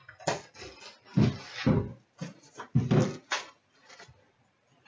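An Upper Deck Black Diamond hockey card tin being unwrapped and opened by hand: plastic wrap crinkling and the metal tin and its lid knocking against a glass countertop, a string of clicks and clatters with the loudest knocks about three seconds in.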